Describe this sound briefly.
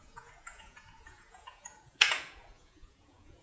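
Computer keyboard keys clicking as a password is typed, about ten quick keystrokes.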